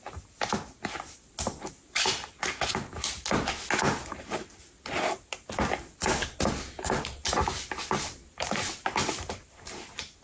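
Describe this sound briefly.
Stiletto pumps stepping and trampling through spilled white cream and a squeezed plastic tube on a hard floor.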